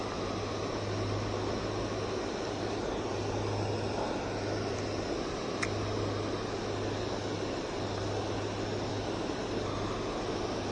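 Steady rushing of water pouring over a low stone spillway dam into the pool below, with a single sharp click about halfway through.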